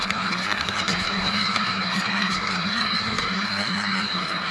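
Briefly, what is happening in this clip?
SK450KK2 quadcopter's electric motors and propellers whining steadily, heard up close from the onboard camera, the pitch wavering slightly with throttle.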